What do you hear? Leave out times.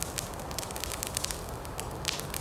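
The fuse of a heavy firecracker burning: a steady hiss with many small irregular crackles as it spits sparks and smoke.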